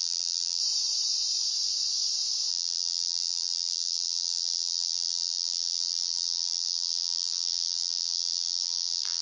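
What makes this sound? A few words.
insects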